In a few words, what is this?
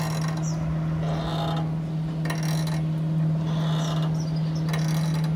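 swing chain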